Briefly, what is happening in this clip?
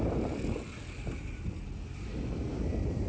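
A car driving, its engine running steadily under road and wind noise.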